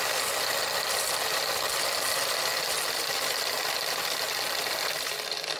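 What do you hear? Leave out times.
Film projector running: a steady, fast mechanical clatter with hiss.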